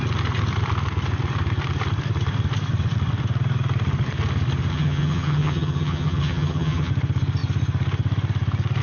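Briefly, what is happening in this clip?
Motorcycle engine running steadily at riding speed on a dirt track.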